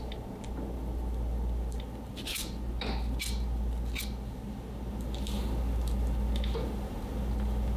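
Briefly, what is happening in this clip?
Knife trimming the browned crust off baked sponge cake layers on parchment paper: a dozen or so short, crisp cutting and crackling clicks at irregular intervals, over a steady low hum.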